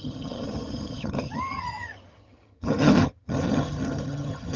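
Snoring in several edited pieces, with short gaps of silence between them. Near one and a half seconds in comes a brief whistle that rises and falls twice.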